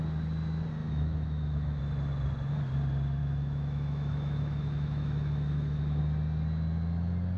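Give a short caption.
Honda Valkyrie F6C's flat-six engine running at road speed over a steady hiss.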